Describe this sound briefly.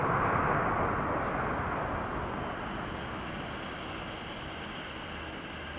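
Airbus A330-300 jet engines on the landing rollout.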